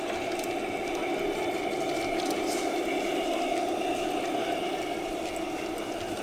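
Large-scale model diesel shunter running along the layout, giving a steady engine-like hum, with people talking in the background.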